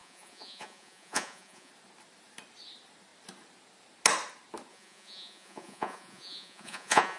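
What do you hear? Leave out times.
Metal clicks and clacks as the leg spring is worked loose from a GU sliding-window running carriage.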